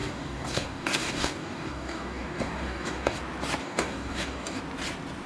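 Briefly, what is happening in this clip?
Plastic dough scraper scraping and tapping against a mixing bowl as it cuts an egg into flour: irregular dry scrapes and knocks.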